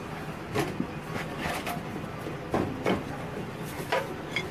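Irregular metal clinks and knocks, about six in all, from hand tools and loose parts being handled at a garden tractor's flywheel and drive-shaft coupling.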